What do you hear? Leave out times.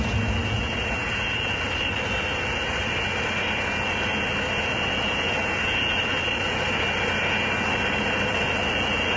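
Twin-engine propeller plane's engines running on the ground.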